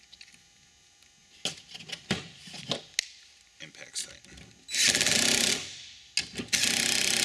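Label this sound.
impact wrench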